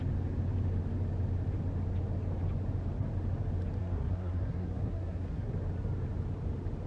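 Steady low engine rumble from shipping in the channel, with one short tap about three seconds in.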